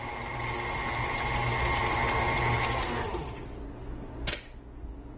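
KitchenAid Artisan stand mixer running with its flat beater turning through thick cheese spread, a steady motor whine. It is switched off about three seconds in, the whine sliding down in pitch as the motor winds down, and a sharp click follows a second later.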